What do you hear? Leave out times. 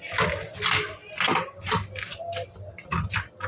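A thin wire scraping and clicking against an aluminium window frame as it is worked into the gap to open the shut window. The clicks come irregularly.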